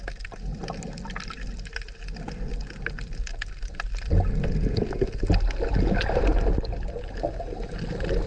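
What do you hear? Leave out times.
Muffled underwater water noise from a camera held below the surface: low sloshing and gurgling that swells and ebbs irregularly, with a louder surge late on.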